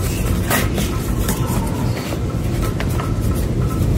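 Shoelaces of a trail-running shoe being pulled and tied into a knot: faint rustling and scratching of the laces, with a light click about three-quarters of a second in.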